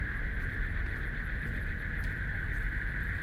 BiHu Park, Taipei City - Frogs sound
The park at night, Traffic Sound, People walking and running, Frogs sound
Binaural recordings
Taipei City, Taiwan